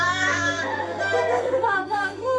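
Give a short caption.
Women wailing and sobbing in grief. The cries are high-pitched and rise and fall.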